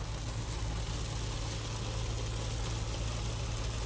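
Steady cabin noise of a Mahindra Scorpio N driving on a wet road in rain: a low drone with an even hiss over it.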